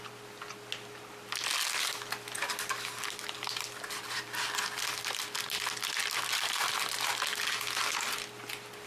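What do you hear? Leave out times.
Crinkly snack wrapper being handled and pulled open.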